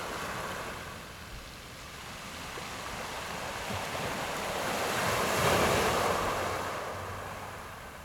內埤灣, 南方澳, Su'ao Township - Sound of the waves
Sound of the waves, At the beach
Zoom H6 MS+ Rode NT4